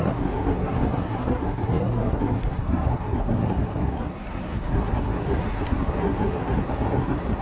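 Loud wind rush buffeting a helmet-mounted camera's microphone as a mountain bike descends a gravel track at speed, with a steady low rumble of tyres on gravel underneath.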